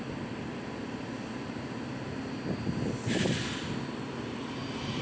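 Kawasaki 7000-series Metro railcar standing at the platform with a steady equipment hum. About three seconds in comes a brief hiss with a low thump, and near the end a whine sets in as the train starts to pull away.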